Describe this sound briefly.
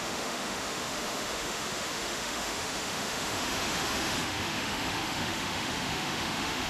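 Waterfalls rushing: a steady wash of falling water, beginning with Ninai Falls' twin cascades plunging into a pool.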